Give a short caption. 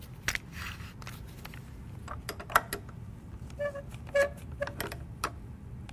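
Scattered clicks and light knocks of yellow one-handed bar clamps being handled and clamped onto a steel linear guide rail, with the ratcheting trigger clicking as the jaws are closed.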